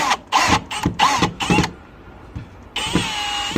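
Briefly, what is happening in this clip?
Milwaukee Fuel cordless drill with a screwdriver bit driving screws into wall anchors in brick.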